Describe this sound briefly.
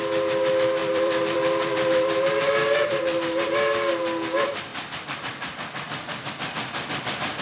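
Steam locomotive exhaust chuffing.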